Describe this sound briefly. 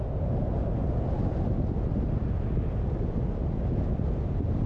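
Steady wind noise on the microphone, with low road rumble from a moving car.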